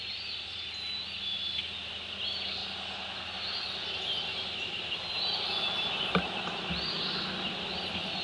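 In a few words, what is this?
jet aircraft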